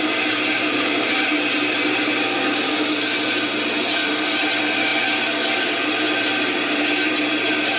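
Band saw running and cutting a soft plastic sheet, a steady, unbroken machine noise as the blade feeds through the material.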